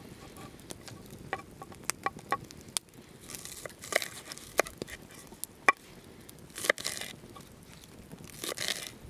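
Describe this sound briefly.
Knife chopping green onions on a wooden cutting board: crisp crunches as the blade goes through the stalks, with irregular sharp taps of the blade on the board.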